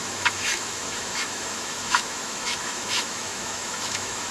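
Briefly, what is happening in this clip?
Ratchet wrench turning a thread-repair tap in the stripped drain-plug hole of an engine oil pan, cutting new threads for a steel insert.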